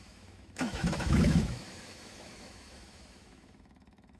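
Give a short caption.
Mercedes-Benz OM606 inline-six diesel firing briefly on starter fluid.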